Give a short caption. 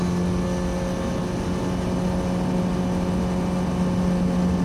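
Kawasaki Z900 inline-four engine through an Ixil SX1 full exhaust while riding.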